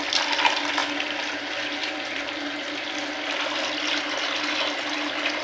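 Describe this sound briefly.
Water poured in a stream from a container into a plastic bowl, splashing steadily.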